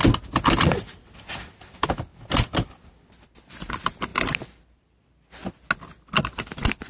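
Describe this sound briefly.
Seat belt buckle on a 2003 Honda Accord being latched and released repeatedly.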